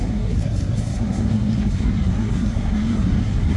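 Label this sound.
machinery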